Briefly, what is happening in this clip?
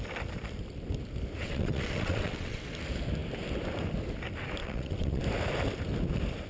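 Rushing wind buffeting the microphone of a skier skiing downhill, a gusting low rumble mixed with the hiss of skis sliding over snow.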